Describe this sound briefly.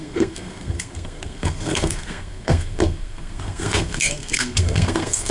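Packaging on a trading-card hobby box being torn and crinkled as the box is unwrapped and opened, with scratchy rustling and sharp taps of cardboard being handled.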